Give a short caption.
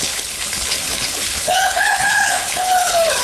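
Battered banana pieces deep-frying in hot oil in a wok, a steady crackling sizzle.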